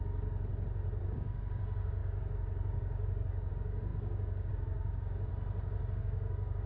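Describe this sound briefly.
1998 New Flyer C40LF transit bus's natural-gas engine idling steadily.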